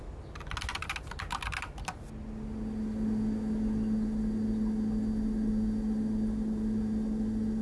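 A quick flurry of sharp, thin clicks for about a second and a half, then a steady low hum swells in and holds.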